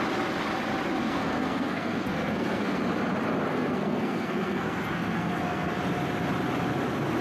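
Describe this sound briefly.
Boeing 737-500's two CFM56-3 turbofan engines at takeoff thrust as the jet rolls, lifts off and climbs away. The noise is loud and steady.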